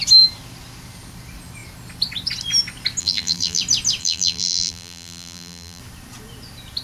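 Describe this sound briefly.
European goldfinch singing.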